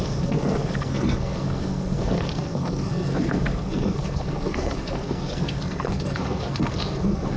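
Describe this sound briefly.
A small motorboat's engine running at a steady low hum, with water slapping and knocking against the hull and wind buffeting the microphone.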